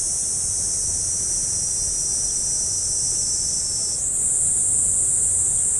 Omifuji, Yasu City, Shiga Prefecture, Japan - Cicada
A lone cicada singing in a Japanese cherry tree along a path beside a small river. The high-frequency sound of the cicada can be heard over the rumble of a waterfall and some human sounds. (WLD 2017)